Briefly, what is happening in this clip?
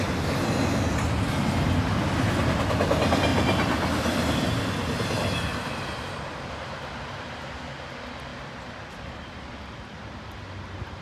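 Double-stack intermodal freight cars rolling past at speed.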